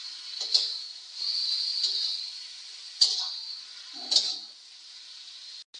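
Marinated meat sizzling in hot mustard oil with onions in a steel wok, just after going into the pan. A metal spatula knocks and scrapes against the wok four times as it is stirred.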